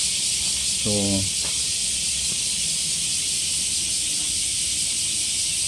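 A steady, high-pitched hiss that neither rises nor falls, with one short spoken word about a second in.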